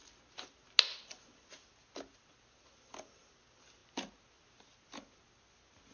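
Hands squishing and kneading a stiff, doughy slime, making a string of short sharp pops and squelches about once a second, the loudest about a second in.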